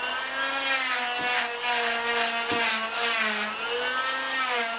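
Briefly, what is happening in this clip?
Electric oscillating cast saw running with a steady whine, its pitch dipping again and again as the blade is loaded cutting through the cast at the toe end.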